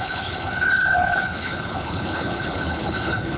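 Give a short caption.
Z-class tram's steel wheels squealing on the rails as it rounds a curve: a high, wavering squeal that swells and fades several times over a steady rumble of the tram running.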